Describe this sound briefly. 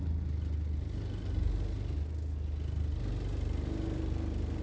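Dennis Dart single-deck bus's diesel engine heard from inside the saloon, running under load as the bus drives, its note rising and falling with changes of speed.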